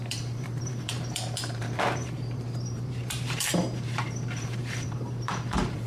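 Hand crimping tool clamping a metal rivet and wire connector onto heat tape: a string of sharp, irregular metallic clicks and snaps, a dozen or so, as the tool closes and the tape and wire are handled.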